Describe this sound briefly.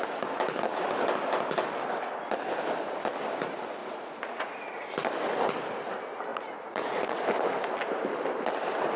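Fireworks going off: mortar shells and roman candles bursting, with many sharp bangs at irregular intervals over a constant crackle.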